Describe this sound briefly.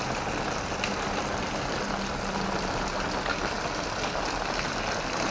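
Heavy rain falling steadily, a dense hiss of countless drop hits at an even level.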